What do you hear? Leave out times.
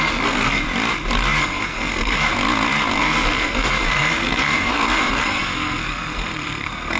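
Off-road motorcycle engine revving up and down as it is ridden hard over trail.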